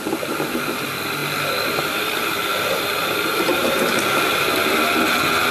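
Small DC motor driving a small DC generator, a faint steady whine with several high tones over a light hiss, slowly growing louder as the set spins up.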